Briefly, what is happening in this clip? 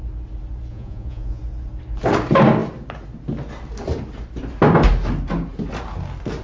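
A low steady hum.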